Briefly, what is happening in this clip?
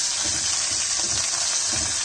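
Ground roasted masala paste, just added to hot oil in a kadhai, sizzling steadily as it fries, with a spoon scraping and knocking against the pan as the paste is stirred and spread.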